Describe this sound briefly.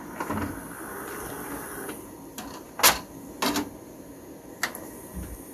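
Sony CDP-CA70ES five-disc carousel CD changer's mechanism: the tray motor whirring as the drawer slides out and the carousel turns from disc to disc, with several sharp clicks of the mechanism and front-panel buttons.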